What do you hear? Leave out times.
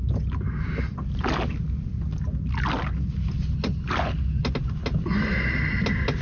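A rod and reel being worked against a heavy fish from a small aluminium boat.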